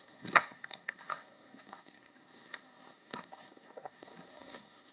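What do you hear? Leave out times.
Hard plastic clicks, knocks and scraping as PVC pipe fittings are pressed by hand onto lengths of PVC pipe, without cement. It comes in scattered short strokes.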